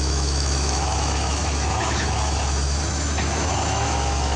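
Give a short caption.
Komatsu PC130F hydraulic excavator's diesel engine running steadily with a deep, continuous drone while the machine swings its upper structure, with a few faint clicks over it.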